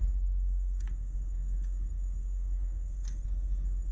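Steady low hum with a faint high-pitched whine over it, and a few soft clicks and taps as a handheld luminance meter is handled against the LCD screen.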